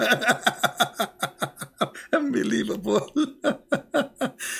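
A man laughing in quick, breathy bursts.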